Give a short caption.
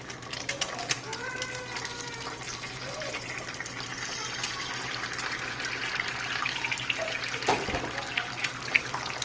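Eggs sizzling as they fry in a small cast iron skillet.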